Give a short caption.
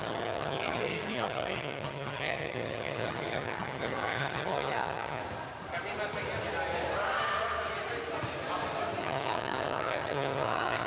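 Indistinct chatter of several voices echoing in a large sports hall, with repeated thuds of balls bouncing on the hard floor.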